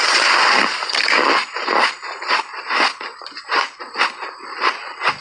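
A person biting into and chewing a chunk of frozen ice coated in matcha tea powder: a loud, dense crunch at first, then separate crisp crunches of chewing about twice a second that slowly grow fainter.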